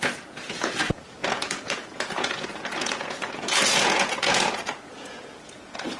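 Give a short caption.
Limes being cut and squeezed with a metal hand citrus press over a plastic zip-top bag: scattered clicks, knocks and plastic rustling.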